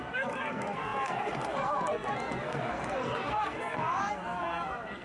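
Several men shouting and calling over one another during field hockey play, with occasional sharp clicks.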